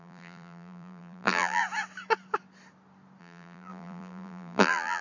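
A stray cat meowing loudly twice as it follows along behind: once about one and a half seconds in and again near the end, with a few fainter mews in between. A steady low hum runs underneath.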